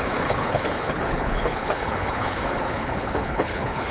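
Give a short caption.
JR Hokkaido KiHa 261-1000 series diesel express train running past, a dense rumble with wheels clattering over the rail joints. The sound slowly fades as the train draws away.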